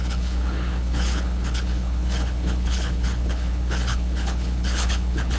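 Felt-tip Sharpie marker writing on paper: a run of short strokes as an equation term is written out, over a steady low electrical hum.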